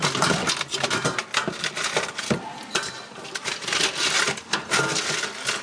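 A hand rummaging through a metal cookie tin full of bead necklaces, chains and small trinkets: a dense run of clinks, rattles and scrapes.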